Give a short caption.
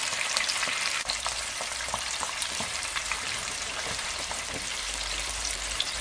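Flour-coated chicken deep-frying in hot oil in a pot.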